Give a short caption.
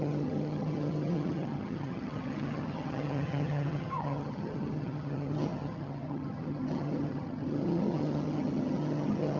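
Continuous low rumble of motor-vehicle engine and traffic noise, swelling and easing slightly; no chewing stands out above it.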